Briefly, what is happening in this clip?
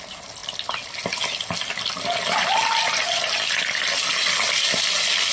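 Rohu fish pieces deep-frying in a large metal kadai, the oil sizzling with a dense hiss, while a metal spatula scrapes and turns them.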